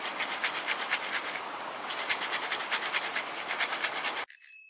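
Popcorn kernels popping in a foil pan on a camp stove: a dense, rapid crackle of many pops. It cuts off about four and a half seconds in and is followed by a short ringing chime.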